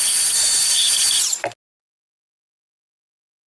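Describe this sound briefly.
A few light clicks.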